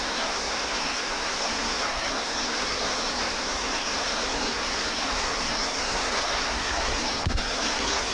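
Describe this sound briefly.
Small stream running steadily over a shallow gravel bed, an even rushing and babbling of water.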